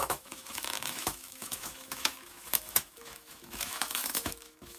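Black plastic bin liner being pulled and torn off a cardboard parcel: irregular crinkling and rustling with sharp crackles, easing off near the end.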